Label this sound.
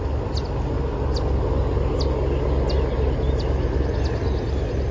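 sprayer pump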